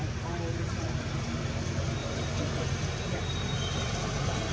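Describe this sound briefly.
Outdoor background: a steady low rumble like vehicle traffic or an idling engine, with faint voices of people talking in the distance.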